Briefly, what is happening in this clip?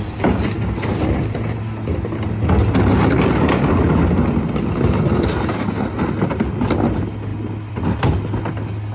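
Old CCC-chassis McNeilus rear-loader garbage truck running at idle.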